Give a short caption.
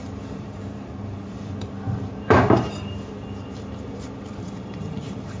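Balls of dough set down into a glass bowl.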